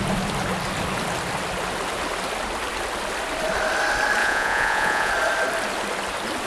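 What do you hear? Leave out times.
Ambient soundscape of steadily running water.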